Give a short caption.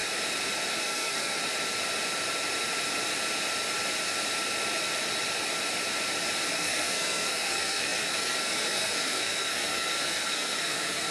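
F-35's Pratt & Whitney F135 turbofan idling on the ground: a steady rush of jet noise with a high, steady whine over it.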